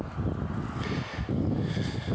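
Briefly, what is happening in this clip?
Wind buffeting the microphone in loud, uneven gusts, a deep rumble that rises and falls.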